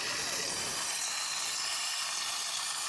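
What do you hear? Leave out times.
CNC plasma torch cutting sheet steel: a loud, steady hiss.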